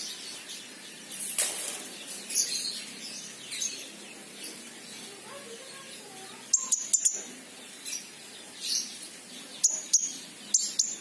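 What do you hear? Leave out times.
King konin (kolibri ninja, a sunbird) singing in rapid runs of sharp, high chirps.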